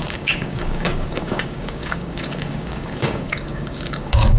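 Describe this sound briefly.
Close-up eating sounds: a wooden spoon scraping leftover sauce off a plate, several long slurps as the plate is tipped to the mouth, and chewing with many small clicks and smacks in between.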